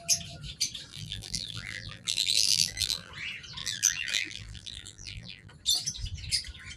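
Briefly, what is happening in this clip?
Aviary birds chirping, a busy run of quick, high, sharp calls.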